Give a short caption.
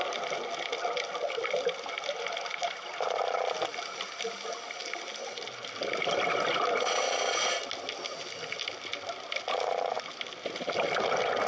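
Underwater water noise picked up by the camera.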